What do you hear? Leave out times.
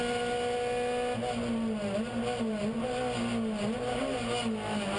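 Race car engine heard from inside the cabin at full throttle, its pitch climbing steadily in each gear and dropping sharply at each upshift, with wavering dips and rises where it slows and shifts down for corners.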